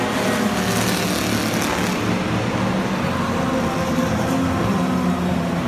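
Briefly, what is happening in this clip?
Engines of several 1950s sports racing cars running as they pass one after another at moderate speed, a steady mix of overlapping engine notes with no sharp revving.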